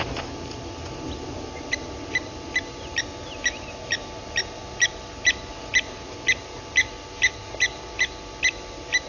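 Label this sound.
lapwing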